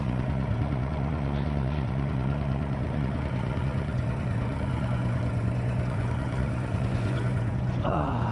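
Boat's outboard motor running steadily with an even low hum. A brief rushing noise comes about eight seconds in.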